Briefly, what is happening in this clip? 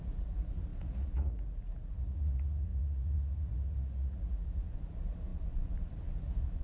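Steady, loud low-pitched hum of evenly spaced tones.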